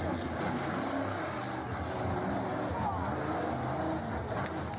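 Engine of a Peterbilt monster truck running steadily as it drives off crushed cars, with voices in the background.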